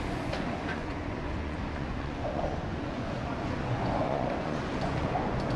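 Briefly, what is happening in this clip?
Steady low rumble of wind buffeting the camera microphone and road noise while riding an electric mountain bike, with passing traffic, and a few brief clicks.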